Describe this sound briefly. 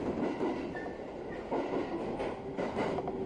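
Ride inside a JR East 701 series electric train car: wheels clacking over rail joints and points as the train slows into a station, the running noise fading steadily.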